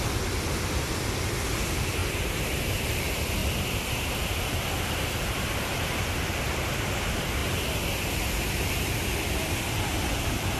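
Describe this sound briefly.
Rhine Falls roaring at close range.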